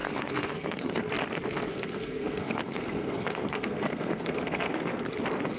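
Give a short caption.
Bicycle tyres rolling over a fine crushed-stone path: a steady crackling crunch of grit under the wheels.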